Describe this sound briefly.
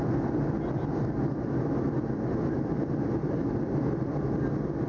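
Steady cabin noise inside a Boeing 757-200 in flight, heard from a window seat over the wing during descent: an even, unbroken rumble of engine and airflow noise with no changes.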